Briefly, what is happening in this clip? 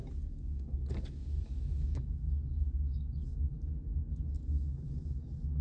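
Car noise heard from inside the cabin.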